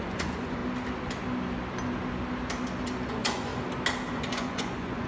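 Metal wrench clicking and clinking against bolts and a stainless-steel frame as bolts are tightened, in irregular sharp clicks, the loudest two about three and three and a half seconds in. A steady low hum runs underneath.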